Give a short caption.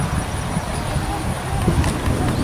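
Hoofbeats of a thoroughbred horse cantering on sand arena footing, approaching and taking a show jump, with faint voices in the background.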